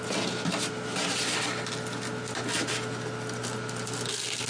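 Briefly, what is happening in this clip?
Foamboard being bent along a scored line: the foam core cracks and the paper facing crinkles as the elevon is folded, leaving the paper as a hinge.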